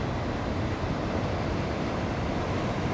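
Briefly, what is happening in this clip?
Steady rush of ocean surf from waves breaking offshore, with wind buffeting the microphone.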